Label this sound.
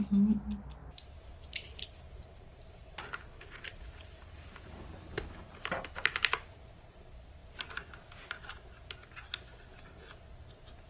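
mechanical keyboard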